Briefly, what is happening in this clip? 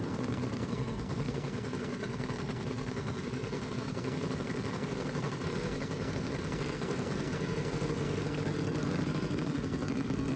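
Howin L6-210 21cc four-stroke inline-six scale model petrol engine.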